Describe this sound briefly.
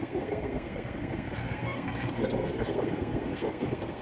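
Hyundai R35Z-7A mini excavator running steadily while it digs a pit in stony ground.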